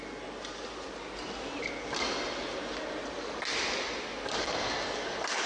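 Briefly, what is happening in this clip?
Badminton rackets striking a shuttlecock during a rally.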